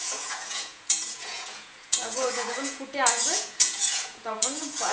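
A metal spatula stirs palak paneer gravy in an aluminium kadai, scraping and knocking against the pan's side about once a second.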